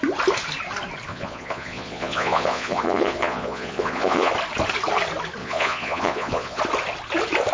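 Water splashing and sloshing in a shallow concrete tank as catfish thrash and are grabbed by hand, in many short, irregular splashes.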